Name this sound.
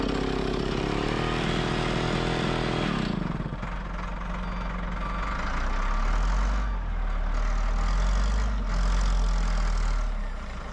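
wheel loader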